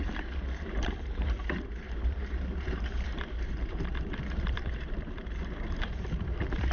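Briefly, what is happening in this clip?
Mountain bike riding fast along a dirt singletrack: steady wind rumble on the bike-mounted microphone and tyres rolling over packed dirt, with frequent small clicks and knocks over bumps in the trail.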